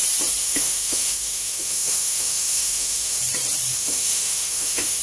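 Rice and chopped vegetables sizzling in a stone-coated non-stick frying pan while a wooden spatula stirs them, with a steady hiss and irregular soft scrapes and taps of the spatula against the pan.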